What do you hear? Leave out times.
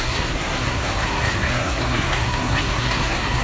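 Running water trickling and splashing steadily, over a low steady hum.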